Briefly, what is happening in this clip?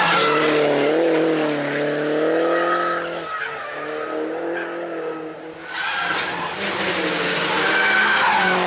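A MINI Cooper S John Cooper Works four-cylinder engine revved hard on a hillclimb, its note climbing and dropping again and again through gear changes and lift-offs, in three loud passes. Tyres squeal through the bends.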